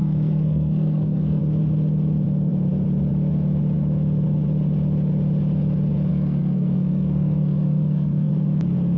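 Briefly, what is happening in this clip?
A flat-bottomed boat's engine running steadily at speed, its pitch dipping and rising slightly a few times as the throttle changes.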